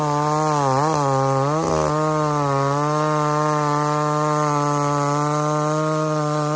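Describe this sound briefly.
Husqvarna 372 two-stroke chainsaw, fitted with a modified exhaust, held at full throttle while cutting through a large log. The engine note stays high and steady.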